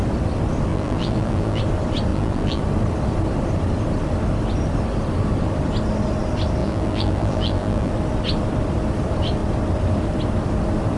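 Swallows giving a dozen or so short, high chirps, scattered through, over a steady low background rumble with a faint steady hum.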